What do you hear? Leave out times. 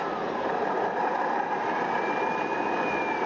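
Electric motors and gearboxes of radio-controlled model trucks and construction machines whining steadily, their pitch rising and falling several times as they speed up and slow down.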